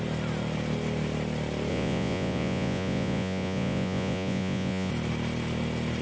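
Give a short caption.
Small engine of a rice harvester running steadily at a constant speed.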